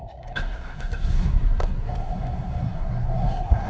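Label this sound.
car engine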